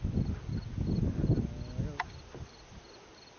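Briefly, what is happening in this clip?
Insect chorus.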